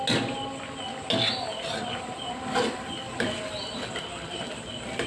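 A metal spatula stirring vegetables in a wok, scraping through the food and knocking sharply against the pan five times, a second or so apart.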